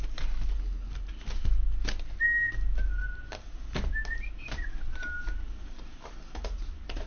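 A person whistles a short tune of a few notes from about two and a half seconds in to about six, while cardboard hobby boxes are moved, knocked and set down on a table with repeated taps and thumps.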